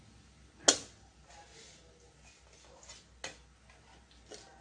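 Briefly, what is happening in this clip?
Scattered sharp plastic clicks and light rattles as a CD is taken out of its album packaging and fitted onto a wall-mounted CD player's spindle.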